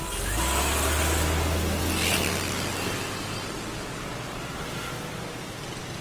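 A BMW sedan driving off. Its engine and tyre noise swell about half a second in, then fade away over the next few seconds.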